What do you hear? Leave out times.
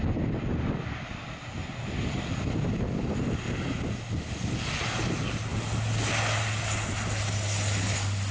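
Lockheed Martin C-130J Super Hercules's four turboprops and six-blade propellers running on final approach and touchdown, with a strong low hum as it passes close.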